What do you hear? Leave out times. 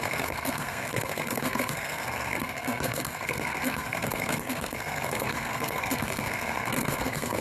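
Model hit-and-miss engines running.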